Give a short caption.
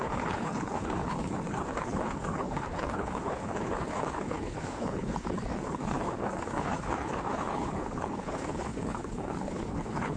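Fire whirl over a burning scrubland hillside: a loud, unbroken rush of wind buffeting the microphone as the spinning column of smoke and ash sweeps over the ground.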